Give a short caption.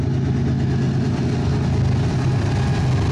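A BNSF intermodal freight train passes at speed.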